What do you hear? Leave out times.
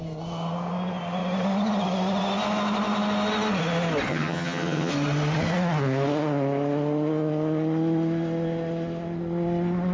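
Rally2 cars at full throttle on a gravel special stage: the turbocharged engine holds high revs, with its note dropping and climbing again at quick gear changes, over the hiss of tyres and thrown gravel.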